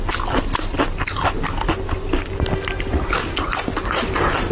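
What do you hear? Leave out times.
Crisp crunching and chewing of raw coriander and other fresh greens, a fast, uneven stream of crackling bites picked up close by a lapel microphone.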